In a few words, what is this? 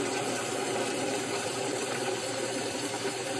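water tap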